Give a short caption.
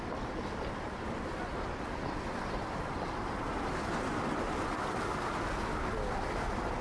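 Wind buffeting the microphone over the wash of the sea against the shore.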